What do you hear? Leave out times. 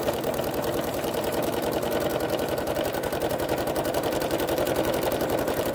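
Baby Lock Soprano sewing machine running steadily at speed for free-motion stitching, its needle moving up and down in a fast, even rhythm.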